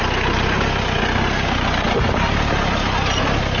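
Mahindra Bolero 4x4's diesel engine running steadily at low speed as the SUV crawls over a rocky dirt track, with a single knock about two seconds in.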